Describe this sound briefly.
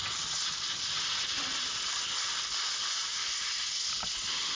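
Snowboard sliding and carving on groomed snow, with air rushing past the action camera's microphone: a steady, loud hiss.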